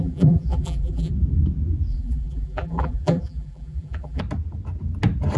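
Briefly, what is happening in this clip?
A plastic-framed car door speaker being handled and fitted back into the bare sheet-metal inner panel of a 2020 Toyota Corolla rear door, with its wiring connector plugged in: scattered short knocks, taps and clicks of plastic against metal.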